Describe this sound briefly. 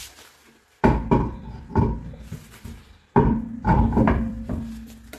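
Several sharp metallic clanks, each with a short ring, as a car's alloy wheel is seated on the rear hub and its wheel nuts are started by hand.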